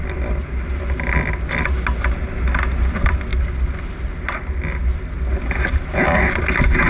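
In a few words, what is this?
wind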